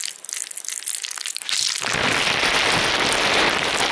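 Crackling, crunching noise, scattered crackles at first, then about two seconds in turning into a dense, louder crackle like heavy rain.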